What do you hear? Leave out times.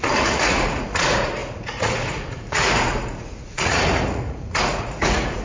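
Wing Tsun wooden dummy (mook yan jong) being struck.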